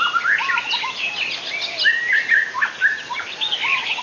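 Several birds chirping and calling together in quick, overlapping short notes, over a faint outdoor hiss.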